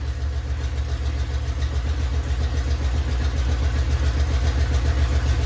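1986 Ford F-150's engine running steadily through freshly installed headers with no mufflers, loud, its level creeping up slightly over the few seconds. It is the engine's first run after an automatic-to-manual transmission swap.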